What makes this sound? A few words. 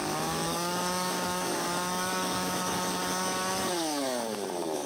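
chainsaw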